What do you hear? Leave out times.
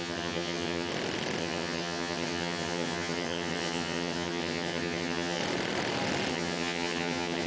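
Minibikes' small single-cylinder Tecumseh engines running as the group rides along.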